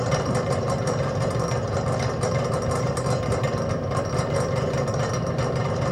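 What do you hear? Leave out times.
Spinning machine running at idle: a steady mechanical hum with a low drone and a higher whirr, no change in speed or load.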